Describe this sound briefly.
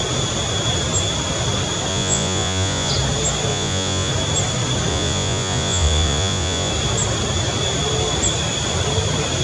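Steady insect chorus.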